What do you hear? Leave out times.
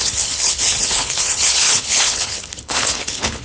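Clear plastic wrapping crinkling and tearing as it is pulled off a miniature cricket bat.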